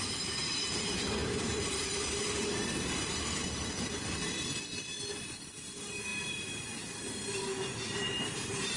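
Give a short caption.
Freight train of intermodal cars carrying trailers and containers rolling past on a curve: steady rumble and clatter of wheels on rail.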